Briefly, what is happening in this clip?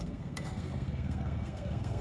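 A metal spoon stirs and scrapes a thick fish-and-egg mixture in an aluminium saucepan.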